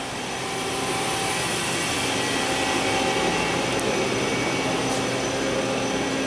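Steady whirring hum and hiss of a Chip Blaster high-pressure coolant unit running, growing a little louder about a second in.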